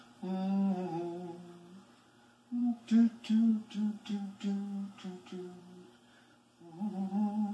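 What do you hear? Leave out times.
A Muppet character's voice humming a cheerful tune in short notes and phrases, with brief pauses between them. It is heard through a TV speaker.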